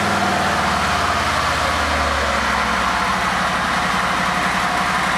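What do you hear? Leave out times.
2019 Harley-Davidson Ultra's 114 cubic-inch V-twin: a few clicks and a faint hum with the ignition on.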